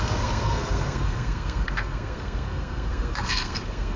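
Steady low rumble of background road traffic, with a few short clicks about two seconds in and a brief scrape about three and a half seconds in.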